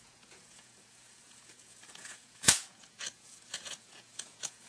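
A single sharp snap of a high-voltage spark about two and a half seconds in, as a homemade taser built from a camera flash circuit dumps its fully charged capacitor into a metal screwdriver. A few lighter clicks follow.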